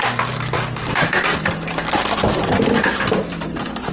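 Clear plastic packaging insert of a Funko Pop box crinkling and crackling in irregular bursts as the vinyl figure is worked out of it by hand.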